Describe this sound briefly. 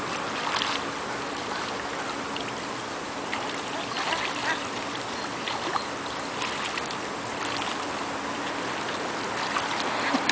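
Canada geese giving short honks now and then over a steady background wash of water noise.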